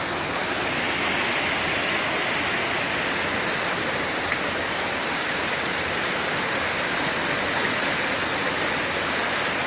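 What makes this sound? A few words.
rain and floodwater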